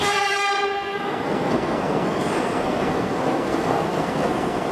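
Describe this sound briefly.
Vintage R33/R36 subway cars passing through a station at speed without stopping, their wheels and running gear rumbling and clattering steadily.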